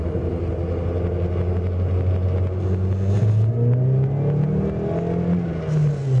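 VAZ 1.6-litre eight-valve engine fitted with a bored-out 56 mm throttle body, heard from inside the cabin as the car pulls away. The revs climb about two and a half seconds in and fall again near the end.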